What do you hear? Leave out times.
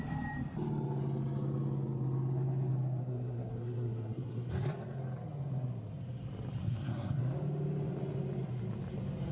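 Drift car's engine revving up and down over and over as it slides around the course, with tyres screeching.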